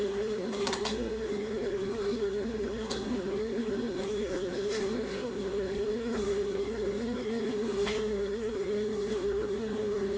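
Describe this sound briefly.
A steady hum holding two low tones without change, with a few faint, scattered clicks and scrapes from a fillet knife cutting along a bass's spine and ribs on a cutting board.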